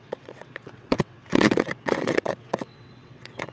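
Scattered clicks and knocks, with a loud burst of crackling and rustling from about one to two seconds in.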